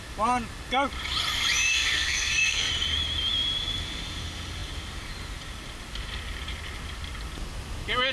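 Electric RC drag car's motor whining high as it accelerates down the track, starting about one and a half seconds in and fading away by about the middle. Before it, a few short, pitched calls that rise and fall.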